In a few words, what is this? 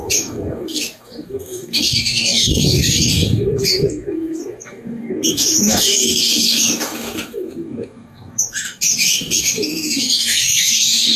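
pigeon wings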